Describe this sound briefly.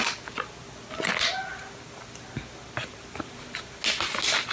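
Plastic packaging crinkling and rustling in irregular bursts with small sharp clicks, as a DNA kit's saliva collection tube and its cardboard box are handled.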